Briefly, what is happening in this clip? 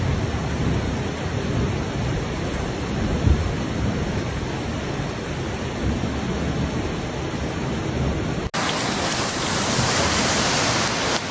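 Heavy rain and fast-flowing floodwater rushing down a street, a steady, dense noise.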